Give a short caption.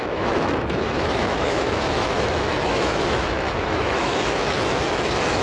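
Rushing noise of skating on sea ice: wind on the microphone mixed with the glide of skate blades over the ice.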